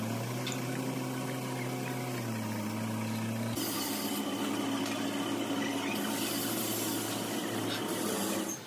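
A truck's diesel engine idling steadily with a low hum. About four seconds in it turns rougher, with added hiss, and the sound cuts off sharply near the end.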